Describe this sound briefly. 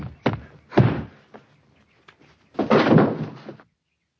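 Gloved boxing punches landing on a film soundtrack.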